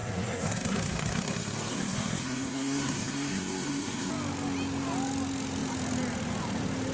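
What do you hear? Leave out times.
ATV engine revving hard under throttle through a mud pit.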